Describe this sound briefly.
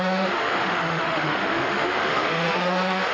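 Ford Focus RS mk1's turbocharged 2.0-litre four-cylinder, breathing through a decat manifold and full Milltek exhaust, running on a rolling-road dyno with its revs rising and falling repeatedly. A steady rushing noise runs underneath.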